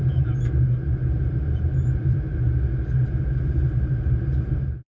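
Flight-deck noise of a Boeing 777-200ER on approach: a steady low rumble, which cuts off suddenly into silence about five seconds in.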